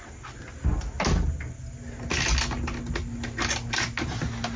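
Galley cupboard and fridge doors being handled in a small wood-panelled space: two sharp knocks about a second in, then a quick run of clicks and rattles like a door catch being worked. A low steady hum comes in about two seconds in.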